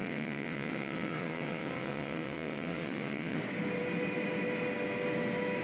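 Automatic car wash equipment running over a car: a steady mechanical rumble and hiss from the wash machinery and its hanging cloth strips, with a few faint steady tones above it.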